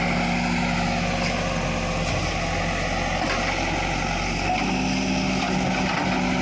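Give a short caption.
JCB 3DX backhoe loader's diesel engine running steadily as it digs, its pitch stepping up and down a few times. A handful of short sharp knocks and clanks are scattered through.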